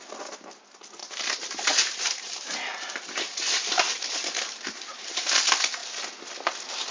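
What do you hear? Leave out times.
A taped cardboard parcel being unwrapped by hand: plastic wrapping and packing tape crinkling, rustling and ripping in irregular bursts.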